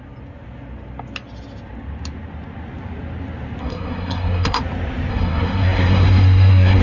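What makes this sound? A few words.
wrench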